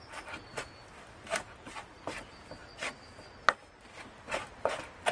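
Wooden spoon scraping and knocking against a bamboo bowl while stirring flour, oil and water into a stiff bannock dough: irregular taps and scrapes, the sharpest about two-thirds through.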